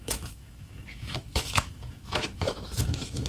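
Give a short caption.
Tarot cards being handled: picked up from a spread, stacked and laid down one at a time, giving a series of faint papery taps and rustles.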